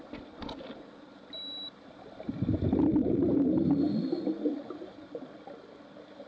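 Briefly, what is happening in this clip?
Scuba diver breathing through a regulator underwater.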